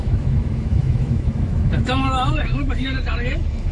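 Steady low rumble of road and engine noise inside a moving car's cabin. A voice speaks briefly from about two seconds in.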